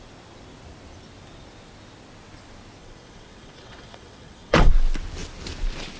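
Black Widow recurve bow shot released about four and a half seconds in: one sharp, loud snap of the string with a brief low thump, followed by a second or two of rustling and small clicks.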